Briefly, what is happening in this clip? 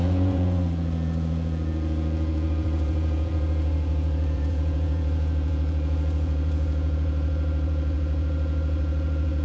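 Hyundai Genesis Coupe 3.8 V6 cold-starting.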